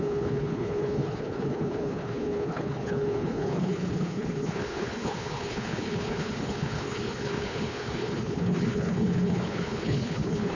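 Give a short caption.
Grizzly 17-inch bandsaw running with a constant hum.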